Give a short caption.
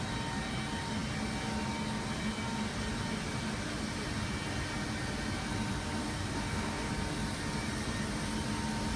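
Paper machine running at production speed, about 810 m/min making 80 gsm paper: loud, steady machine noise with a low hum and several faint steady whines.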